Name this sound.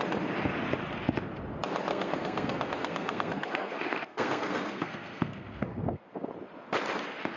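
machine gun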